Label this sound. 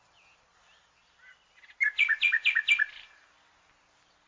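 bird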